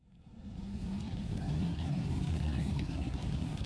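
An engine running steadily with a low, pulsing rumble, fading in over the first second and then holding.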